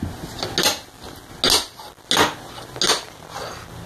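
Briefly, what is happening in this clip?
A baby banging a spoon on a hardwood floor.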